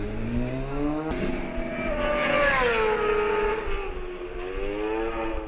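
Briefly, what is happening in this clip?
Racing motorcycle engines at high revs on the circuit, their pitch rising and falling through the gears.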